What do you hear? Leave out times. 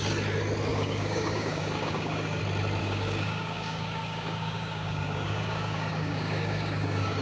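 Heavy diesel engine of earthmoving machinery running steadily.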